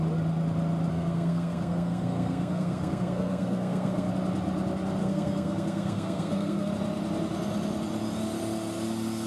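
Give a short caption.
Allis-Chalmers D21 pulling tractor's diesel engine running hard as it pulls the sled.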